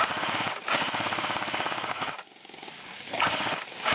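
Airsoft M60 machine-gun replica firing full-auto as a rapid, even rattle of shots. A short burst runs straight into a longer one, then after about a second's pause another burst fires near the end.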